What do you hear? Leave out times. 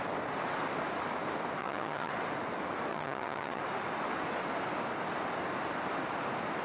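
Handheld propane torch burning with a steady hiss, its flame played on sodium on sand to get the reaction started.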